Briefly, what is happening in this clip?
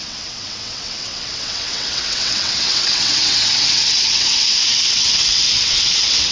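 Traffic hiss from car tyres on a wet road, with a low hum of passing traffic beneath.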